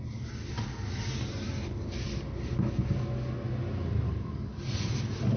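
Hands handling and turning a cardboard mailing tube wrapped in packing tape: rubbing and rustling against the cardboard and tape, with a single sharp knock about two and a half seconds in.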